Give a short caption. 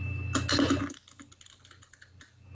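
A deck of playing cards being riffle-shuffled.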